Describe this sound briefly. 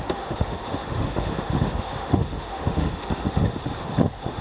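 Wind buffeting the microphone of a bike-mounted action camera while riding a road bike at speed: a loud, gusty rumble that flutters continuously.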